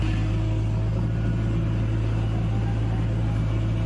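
Diesel engine of a JCB backhoe loader running steadily with a loud low drone.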